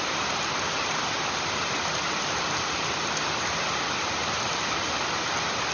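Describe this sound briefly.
Rain falling steadily, an even hiss with no letup.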